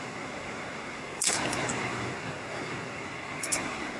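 Computer mouse button clicks. A sharp double click comes about a third of the way in, followed by a few faint clicks, then another quick pair near the end, with near silence between them.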